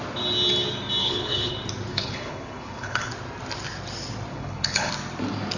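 Close-up eating sounds of people eating with their hands: wet chewing and lip smacks on spiced meat, with soft clicks and crackles of fingers working rice on a banana leaf.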